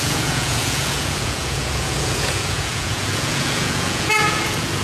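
Steady street-traffic rumble, with a vehicle horn giving two short toots less than a second apart near the end.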